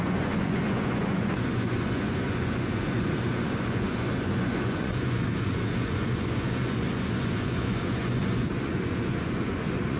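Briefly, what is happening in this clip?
Outdoor ambience with wind buffeting the microphone.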